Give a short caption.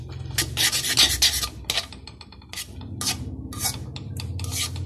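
Spatula scraping and stirring noodles and vegetables around a metal kadai.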